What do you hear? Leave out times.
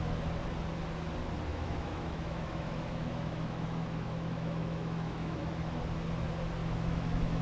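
Steady whooshing of water-damage drying equipment, air movers and dehumidifiers, running to dry out a flooded building.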